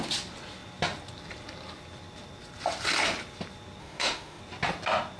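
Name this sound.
handling noise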